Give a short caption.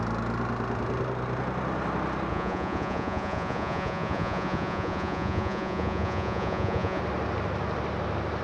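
Heavy truck's diesel engine running as the truck pulls away, steady.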